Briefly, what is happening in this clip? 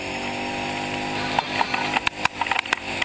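Kawasaki KFX700 ATV's V-twin engine running at speed, its pitch rising and falling as the throttle opens and closes. Frequent short knocks and rattles come from the rough trail.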